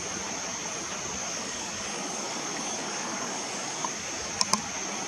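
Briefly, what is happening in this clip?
Steady high-pitched insect drone over an even outdoor hiss.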